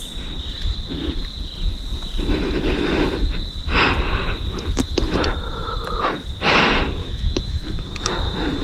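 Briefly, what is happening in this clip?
Soft, irregular rustles and breaths close to the microphone as a bow hunter shifts and steps on frosty grass and dry leaves, with a few small clicks. A faint steady high tone runs underneath.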